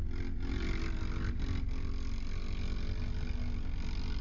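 An ATV's engine revving, its pitch rising and falling as it churns through a mud hole, over a steady low engine rumble from the idling side-by-side close to the microphone.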